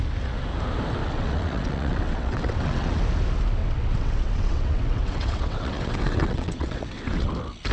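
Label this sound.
mountain bike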